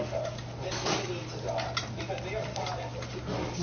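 Small dogs eating kibble and egg from stainless steel bowls: irregular crunching and small clicks of food and teeth against the metal.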